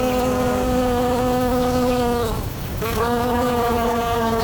Kirchmöser Ost - bees collecting from Rucola / rocket blossoms
Garden, Kirchmöser, rocket (Rucola) all over the ground, bees are collecting nectar from the blossoms
(Sony PCM D50)
Brandenburg, Deutschland